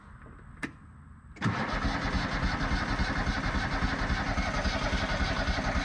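A rebuilt Kohler Command CH23 23 hp V-twin on a Cub Cadet mower starting for the first time after the rebuild. A click comes about half a second in, then the engine catches almost at once, about one and a half seconds in, and runs steadily at full throttle with a little choke.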